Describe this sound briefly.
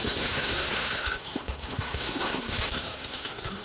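Young lions play-fighting.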